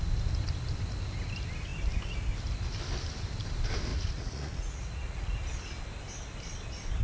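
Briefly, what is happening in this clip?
Water poured from a plastic jug onto a smouldering campfire's hot coals and ash, hissing as it puts the fire out, over a steady low rumble.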